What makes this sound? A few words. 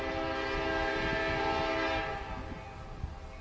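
train horn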